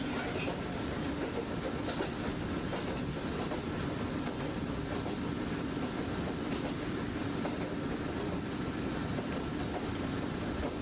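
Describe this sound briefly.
KiHa E130 diesel railcar running at speed: steady rumble of the train under way, with a faint steady whine over it.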